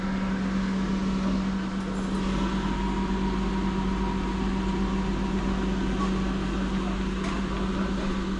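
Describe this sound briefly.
Steady machine hum, a strong low drone with a fainter higher tone, from running fan or refrigeration equipment, with a few faint taps and rubs as a rubber refrigerator door gasket is pressed into its channel by hand.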